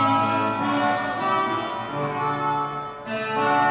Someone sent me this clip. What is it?
Soundscapes > Urban
20251024 MetroEspanya Guitar Humans Nice
Guitar, Humans, Nice